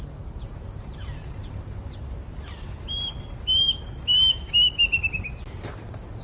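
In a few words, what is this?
cuckoo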